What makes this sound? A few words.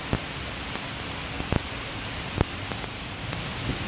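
ambient noise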